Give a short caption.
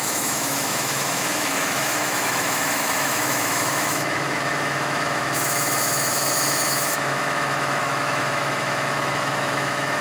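Stationary belt sander running steadily, with a harsher grinding that comes and goes several times as the worn tip of a soldering iron is pressed against the belt. The tip is being ground down through old solder to bare copper to clear a pocked, worn face.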